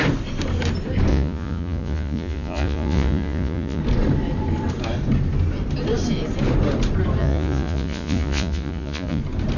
Funikularea, Gipuzkoa, Espagne - Funikularea 01
finicular
Captation ZOOMH6
28 May, 14:25